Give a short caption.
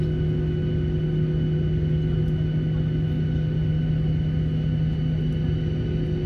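Steady cabin noise inside an airliner: an even, loud rumble with a steady multi-toned hum from the aircraft's running machinery.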